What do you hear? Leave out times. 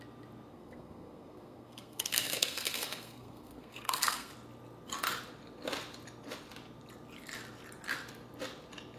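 Biting and chewing deep-fried crispy pork skin (crispy pata): irregular crackly crunches over quieter chewing, with a few louder crunching bites.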